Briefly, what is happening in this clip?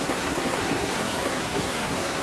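Steady, even hiss of outdoor noise, with a few short sharp pops of distant fireworks bursts, some in quick clusters.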